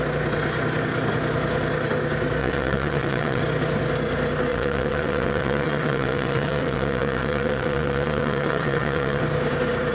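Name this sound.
boat engine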